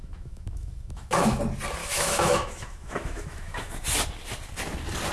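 A paper towel rubbed over the face right at the microphone, rustling in a long burst about a second in and then in several shorter bursts, over a low steady hum.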